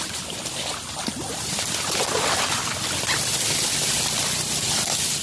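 Tall dry grass and reed stalks rustling and crackling as someone pushes through them on foot, a continuous rustle with scattered sharp crackles that grows louder after about a second and a half.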